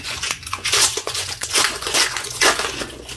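Foil wrapper of a Pokémon trading-card booster pack being torn open and pulled apart by hand, a dense run of sharp crinkling crackles throughout.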